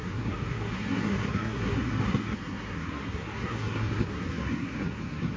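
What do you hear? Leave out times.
Airbus A330 jet engines at taxi power: a steady whine over a low rumble that slowly fades as the airliner taxis past.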